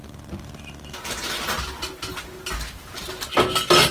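Egg wash being poured from a metal bowl onto bread pieces in a cast iron Dutch oven: a soft wet splatter starting about a second in, then two sharp metal knocks against the pot near the end.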